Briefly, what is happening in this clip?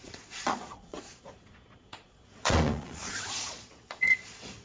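Countertop microwave oven being loaded: a few sharp clicks and knocks as the door is opened and a plate is set inside.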